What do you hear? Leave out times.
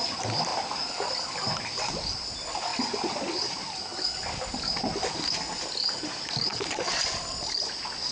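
Amazon rainforest ambience: a steady high-pitched insect chorus over the splash and drip of canoe paddles in the water, with birds calling.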